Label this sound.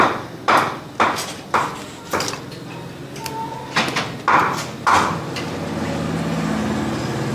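knocking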